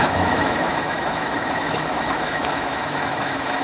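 Steady rolling noise of a fat-tyre e-bike riding slowly downhill on pavement, with a faint run of light high ticks over it.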